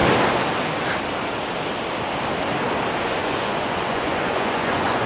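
Ocean surf washing onto a sandy beach: a steady rush of breaking waves, a little louder in the first second.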